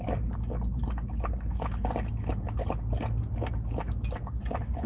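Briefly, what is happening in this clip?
Dog eating soft seafood jjamppong noodles from a metal pan: a steady run of quick, wet licking, chewing and tongue clicks as it laps the food up off the pan.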